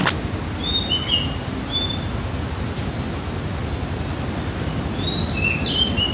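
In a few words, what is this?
bird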